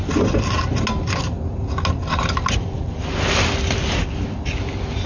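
Metal push-down-and-turn filler cap being fitted back onto the hydraulic oil tank neck of a Cat 302 mini excavator by hand: scattered metallic clicks and scrapes, the sharpest a little under two and a half seconds in.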